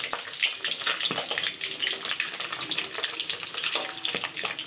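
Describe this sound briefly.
Smoked fish deep-frying in hot oil in an aluminium wok: a steady, dense crackling sizzle.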